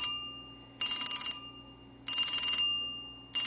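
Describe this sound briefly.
Western Electric Trimline telephone's ringer bell, out of the phone, struck by its small plastic hammer with its repaired hammer mechanism.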